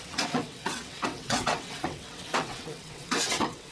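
Metal slotted spatula scraping and clacking against a pan in short irregular strokes, about two a second, as pork intestine is stir-fried. Under it the food sizzles steadily.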